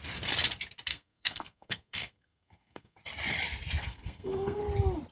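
Clicks, knocks and rustling from hands and tools working on a car wheel during a tire change, with a short whine that rises then falls near the end.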